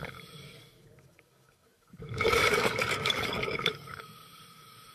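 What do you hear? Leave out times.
Scuba diver breathing underwater through a regulator.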